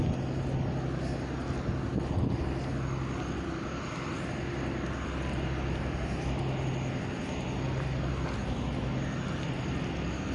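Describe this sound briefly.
Diesel engine of heavy road-works machinery running steadily, a low continuous hum.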